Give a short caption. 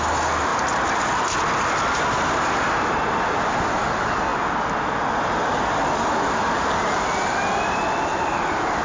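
Steady rush of wind and city traffic noise while riding.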